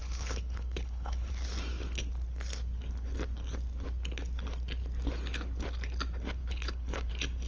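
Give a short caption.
Close-up eating sounds of a grilled broccoli cheese sandwich.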